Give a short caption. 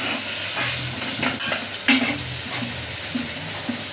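A ladle stirring goat trotters frying in onion-tomato masala in a pressure cooker, with a steady sizzle and frequent sharp clinks of metal utensils against the pots.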